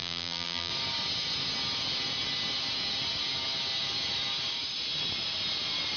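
Handheld electric angle grinder running steadily against the edge of a granite countertop: a loud, even, high-pitched grinding hiss with a faint whine under it.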